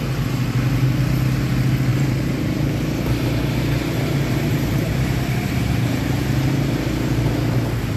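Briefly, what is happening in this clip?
ATV engine running steadily while riding, its note holding at a nearly constant pitch with small rises and dips.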